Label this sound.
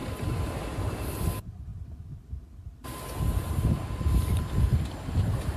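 wind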